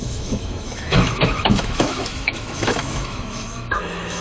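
Car crash heard from inside a following car: a loud impact about a second in, then several more sharp knocks and crunches over the next two seconds, over the steady hum of the car's own running.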